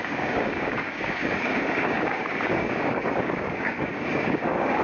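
Mountain bike descending a dirt singletrack at speed: tyres rolling and crunching over dirt, the bike rattling and knocking over bumps, and wind buffeting the microphone.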